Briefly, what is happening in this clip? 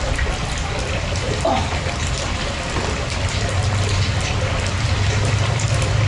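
Steady rain falling on a wet brick-paver driveway.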